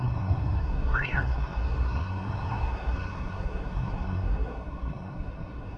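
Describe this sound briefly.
Steady low rumble of a songthaew (open-backed pickup taxi) engine and road noise, heard from the open rear passenger bench.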